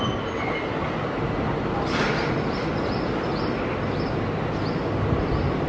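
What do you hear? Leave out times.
Kintetsu 8400 series electric commuter train pulling into the station, its wheels rumbling steadily over the track, with a few brief high squeals.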